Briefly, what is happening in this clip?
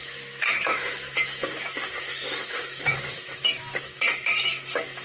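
A metal ladle stirring potatoes frying in an aluminium pot.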